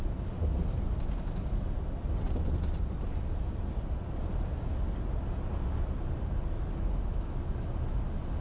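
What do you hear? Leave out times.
Scania R450 articulated lorry on the move: its straight-six diesel engine and road noise running steadily, mostly low in pitch, as heard from the cab.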